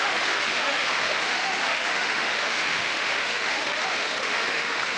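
Large audience applauding, fading near the end.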